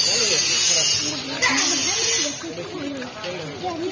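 Water and mud splashing as hands grope through a shallow muddy pond, a hissing splash that is strongest in the first half and then fades, with faint voices underneath.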